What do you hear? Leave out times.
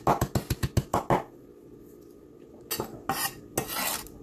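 Chinese cleaver chopping on a bamboo cutting board: a few scrapes and knocks of the blade.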